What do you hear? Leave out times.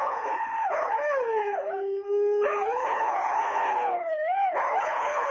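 Two huskies howling together in long, wavering, overlapping phrases, one voice high and one lower, with brief breaks between phrases.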